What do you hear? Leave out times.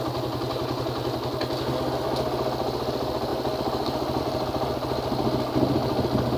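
Small motorcycle engine running steadily at an even pace while riding.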